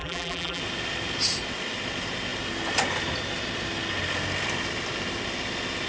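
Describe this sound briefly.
Mini excavator's diesel engine running steadily under load as the machine climbs onto a dump truck bed, with a higher whine over the engine hum.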